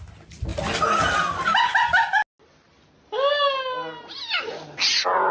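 A domestic cat meowing: a quick run of short meows that rise and then fall in pitch, a little over halfway through. They follow a loud, noisy stretch in the first two seconds.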